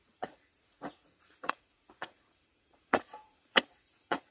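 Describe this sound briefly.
Steady rhythmic chopping.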